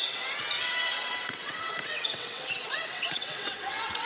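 A basketball being dribbled on a hardwood court, with sharp short squeaks of players' sneakers scattered throughout.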